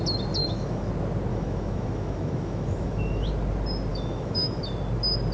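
Birds chirping over steady outdoor background noise. There is a quick run of four short chirps at the start and a single rising note about halfway. Near the end a two-note call, a high note stepping down to a lower one, repeats three times.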